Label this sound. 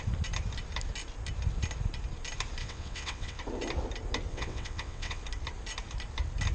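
bicycle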